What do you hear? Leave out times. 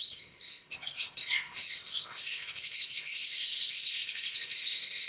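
Caged albino lovebirds chattering.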